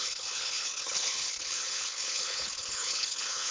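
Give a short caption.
Manual chain hoist being worked: its steel chain rattles and clinks through the block over a steady high hiss.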